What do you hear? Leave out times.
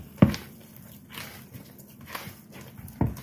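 A hand squishing and working wet, sticky dough in a plastic bowl, with a few dull thumps as the dough is pressed against the bowl.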